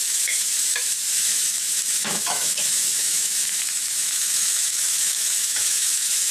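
Shredded broccoli slaw sizzling in a hot wok with soy sauce, a steady hiss, while a spatula stirs and tosses it, with a few knocks and a short scrape of the spatula against the wok.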